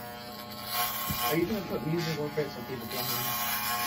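Electric hair clippers running with a steady buzz, cutting hair at the back of the head.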